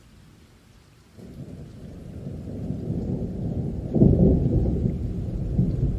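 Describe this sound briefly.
Thunder rolling over rain.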